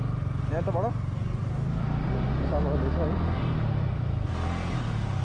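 Motorcycle engine running at low revs as the bike moves off and rides slowly, heard from the rider's seat, with a hiss joining about four and a half seconds in.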